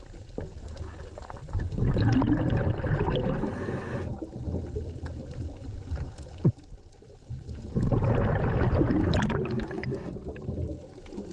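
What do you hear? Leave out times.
Scuba diver breathing through a regulator underwater.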